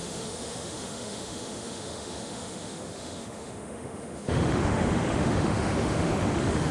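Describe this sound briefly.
Floodwater rushing through an open reservoir sluice gate: a steady rushing noise that slowly grows fainter.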